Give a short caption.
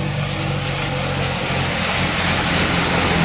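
Trucks driving past on the road.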